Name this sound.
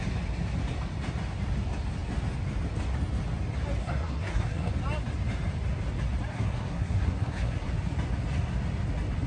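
train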